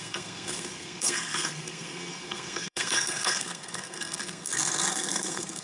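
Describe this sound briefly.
A wooden spoon stirring in a stainless steel saucepan.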